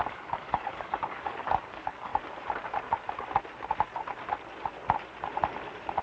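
A horse's hooves clip-clopping on a hard road, a steady run of knocks several times a second.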